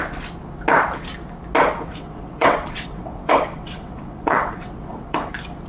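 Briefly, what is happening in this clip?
Fingernails tapping on a smartphone screen while typing a message.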